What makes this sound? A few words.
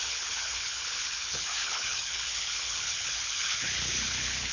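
hydraulic pump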